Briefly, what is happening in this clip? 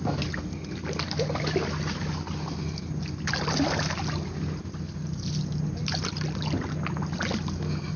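Kayak paddle strokes splashing and dripping in shallow water.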